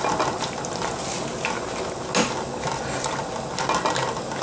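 A spoon stirring chopped vegetables and tomato sauce in a Cookeo multicooker's pot, scraping with a few knocks against the pot, the loudest about two seconds in, over a faint sizzle from the pot in browning mode.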